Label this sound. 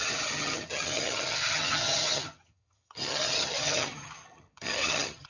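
toy motor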